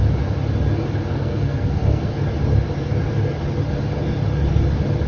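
Scania coach's engine and road noise heard inside the passenger cabin: a steady low rumble.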